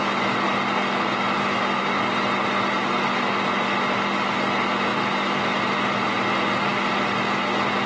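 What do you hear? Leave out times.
Hot air rework station blowing steadily at 40% airflow onto a phone's CPU to melt its solder for removal: an even hiss with a steady low hum.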